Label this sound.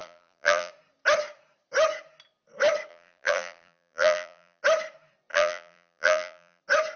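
dog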